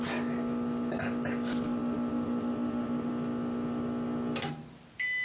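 Nostalgia RMO4AQ 800-watt microwave oven running with a steady hum and a few light clicks, then shutting off with a click near the end. One long, high beep follows, signalling that the cooking cycle is finished.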